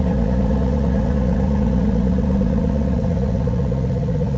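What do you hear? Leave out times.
BMW 340i's 3.0-litre turbocharged inline-six, breathing through a Dinan aftermarket exhaust (midpipes and muffler), starting up.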